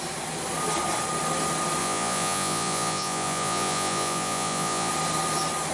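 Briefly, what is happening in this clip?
CNC lathe machining a brass part: a steady machining whir and hiss.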